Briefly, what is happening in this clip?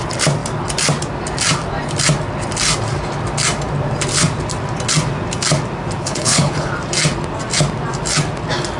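Cleaver chopping garlic chives on a round wooden chopping board.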